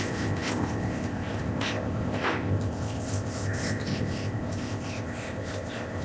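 Irregular scraping and rubbing, with a few sharper strokes about one and a half and two seconds in, over a steady low hum.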